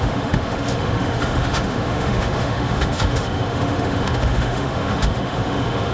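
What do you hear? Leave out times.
Steady machine hum with a faint high whine, broken by a few sharp clicks of a knife tip against a plate as raw steak is cut into small pieces.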